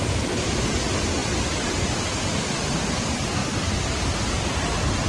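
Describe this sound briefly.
Steady rushing outdoor noise.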